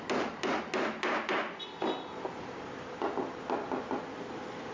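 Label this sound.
hammer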